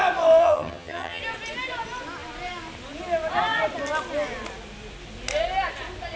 Plaza el Descanso, Valparaíso, Chile - school kids playing
Plaza el Descanso, kids from the nearby school playing and training. During daytime, the place is used as a sort of schoolyard, for breaks and exercises.
Región de Valparaíso, Chile, 26 November 2015, 16:25